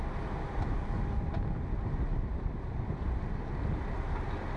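Steady wind buffeting the microphone over the running motor of a sport-fishing boat under way and the rush of its wake along the hull.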